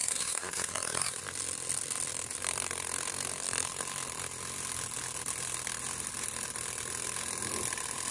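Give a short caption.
Steady low mechanical hum with a background hiss.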